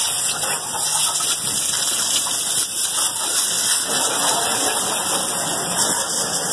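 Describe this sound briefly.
Garden hose spray nozzle jetting water in a steady hiss, rinsing a skinned rabbit carcass and splashing onto a pickup tailgate.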